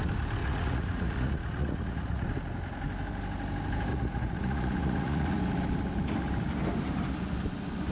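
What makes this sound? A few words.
skid steer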